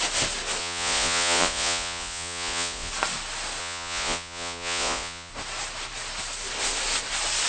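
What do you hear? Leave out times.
Rustling of a lightweight nylon down vest as it is handled and pulled on, the shell fabric rubbing and crinkling, with a few soft clicks.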